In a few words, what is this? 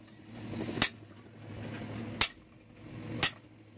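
hammer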